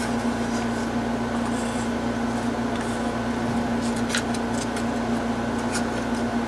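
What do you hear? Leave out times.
Wooden popsicle stick stirring two-part clear casting resin in a plastic cup: faint scraping and scratching.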